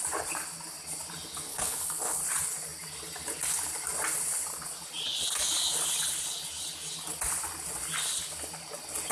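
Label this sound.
hoe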